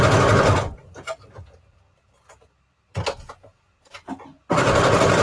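Electric domestic sewing machine stitching through paper scraps: it runs for about a second, stops, and starts again a little before four and a half seconds in. In the pause between there are soft clicks and rustles of paper being handled.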